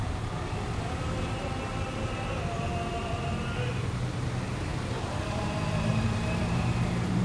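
A car running on the street, a steady low engine rumble that grows louder and rises slightly in pitch over the last two seconds as it draws near.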